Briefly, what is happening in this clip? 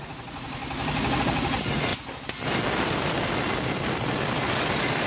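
Homemade bandsaw mill ripping a teak board: a loud, steady sawing noise from the band blade in the wood.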